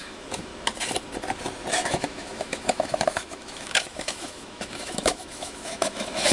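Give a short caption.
Hands handling a ceramic mug and a cardboard box on a tabletop: scattered clicks, light knocks and rustles.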